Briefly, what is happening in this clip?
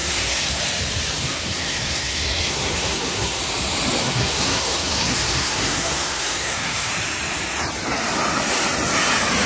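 Pressure-washer jet spraying water against a tractor's tyres and bodywork, blasting off caked dust and mud: a loud, steady hiss that swells and eases a little as the jet moves.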